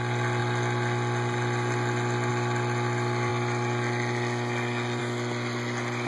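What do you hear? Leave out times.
Steady electrical hum of reef aquarium equipment, the pumps moving the water.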